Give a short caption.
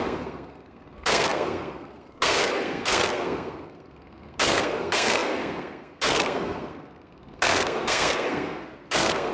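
Taurus PT111 G2 9mm pistol firing about twenty shots, each ringing out with a reverberant tail in an enclosed range booth. Four shots come slowly.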